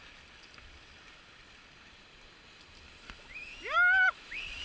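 Whitewater rushing around an inflatable kayak running a rapid. About four seconds in there is a loud, high-pitched squeal from a person, rising then falling, and a shorter one follows it.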